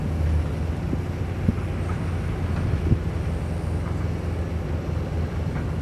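Steady low rumble with a few faint ticks.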